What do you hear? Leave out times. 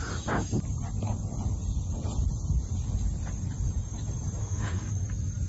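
Outdoor summer ambience: a steady high-pitched insect drone, over a low rumble on the phone's microphone.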